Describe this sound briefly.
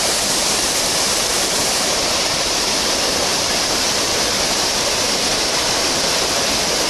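The Kuk Karauk waterfall in full flow, water pouring and crashing over rock ledges. It makes a steady, dense rush with no breaks.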